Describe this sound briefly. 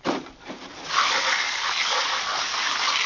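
Garden hose spray nozzle spraying water onto a dirty RC monster truck and the grass around it: a steady hissing spray with two short breaks.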